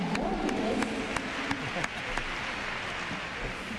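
Arena crowd applauding, with a few sharper nearby handclaps in the first couple of seconds; the applause dies away toward the end.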